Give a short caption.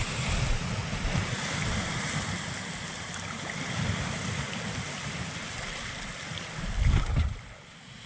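Wind buffeting the microphone over the wash of small waves in shallow sea water.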